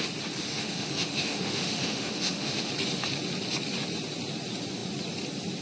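Steady outdoor background hiss, with a few faint, scattered light ticks in the first four seconds.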